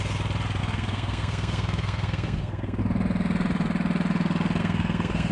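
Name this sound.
snowblower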